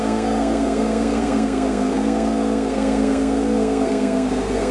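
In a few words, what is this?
car engine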